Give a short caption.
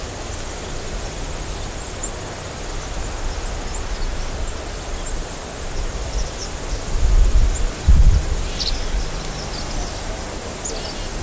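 Marsh ambience: a steady high insect trill, with scattered faint chirps from the swallows flocking over the water.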